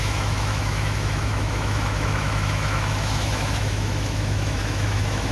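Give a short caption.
Steady drone of a pump engine, with the rush and splash of a water hose jet washing sand into slurry.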